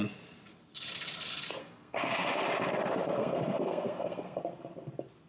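Hookah water bubbling rapidly in the base as smoke is drawn through the hose: a short hiss about a second in, then a long gurgling draw of about three seconds that fades away.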